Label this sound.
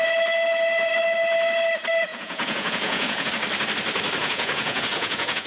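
steam locomotive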